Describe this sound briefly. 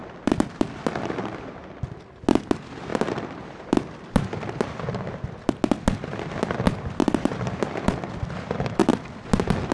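Aerial fireworks display: a string of sharp bangs, each trailing off in a short echo.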